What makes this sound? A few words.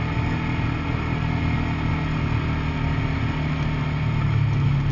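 ATV engine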